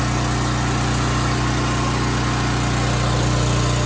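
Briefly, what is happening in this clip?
Small gasoline engine of a direct-drive pressure washer running under load while the wand sprays.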